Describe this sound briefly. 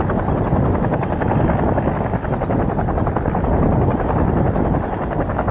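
Fuji-Bell UH-1J helicopter hovering close to the ground: the fast, even beat of its two-blade main rotor over a heavy rumble.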